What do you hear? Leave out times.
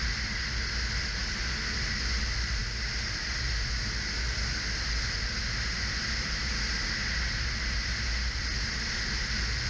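Snowmobile running at a steady cruising speed along a trail, engine and wind noise blended into an even, unbroken rush with a heavy low rumble.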